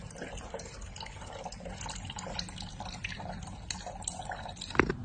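Water trickling and dripping in a pump-driven pet drinking fountain made from a plastic bottle, the stream splashing into its reservoir in many small drops. A brief louder sound comes near the end.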